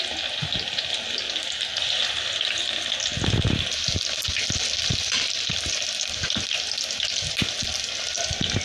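Besan-battered cauliflower florets deep-frying in hot oil in a wok: a steady sizzle with dense small crackles and pops that grows stronger about halfway through, with a dull low bump shortly before.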